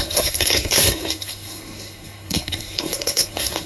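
Plastic wrapping of a trading-card multipack crinkling and being torn at by hand, which is hard to open. There is a sharp rip about a second in, then scattered crackles near the end.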